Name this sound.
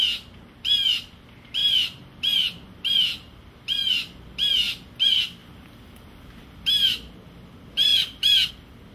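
blue jay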